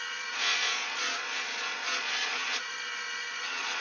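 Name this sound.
buffing wheel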